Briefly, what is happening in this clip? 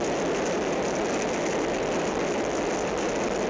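Boeing 737's jet engines heard from inside the passenger cabin as the plane rolls on the ground after landing: a loud, steady, even noise with no change in level.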